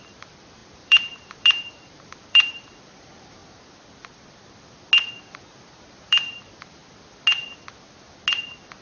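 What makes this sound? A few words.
barcode scanner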